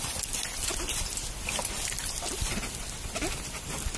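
Hands washing a potato in a metal pan of water: irregular splashing and rubbing, with drips and short plops falling back into the water.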